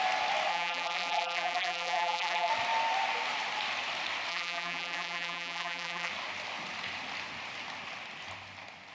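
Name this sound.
audience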